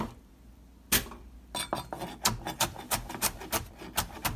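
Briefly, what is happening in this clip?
Kitchen knife chopping vegetables on a cutting board.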